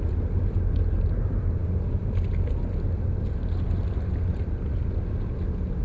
Huangpu River, Shanghai - Ship
Standing beside the river, And from the sound of the river boat, Binaural recording, Zoom H6+ Soundman OKM II
Shanghai, China, 29 November, ~14:00